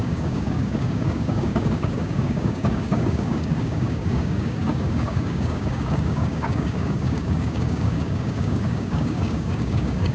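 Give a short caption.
Jaw rock crusher running under load, its jaws grinding and breaking rock in the crushing chamber. The result is a loud, steady, heavy mechanical rumble with a few faint sharp cracks of stone.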